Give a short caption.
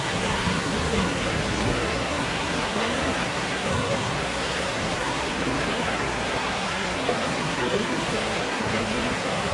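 Steady rushing noise of running water around a theme-park ride boat, with faint voices underneath.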